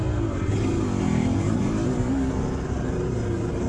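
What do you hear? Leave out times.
Dirt bike engine heard from a camera on the bike, revving up and down as it is ridden over rough ground.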